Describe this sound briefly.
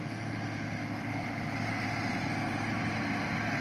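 Self-propelled forage harvester chopping maize and blowing it into a tractor-drawn silage trailer: a steady heavy diesel drone with a faint high whine over it.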